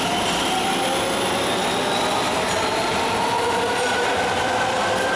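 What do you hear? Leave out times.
MARTA heavy-rail subway train running along an underground station platform and picking up speed, with a steady rumble of wheels on rail and a whine that rises in pitch as it accelerates away.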